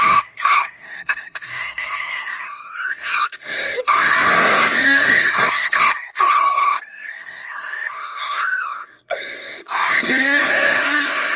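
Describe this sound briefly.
High-pitched wailing and screaming voice, cries that slide up and down in pitch and break off again and again.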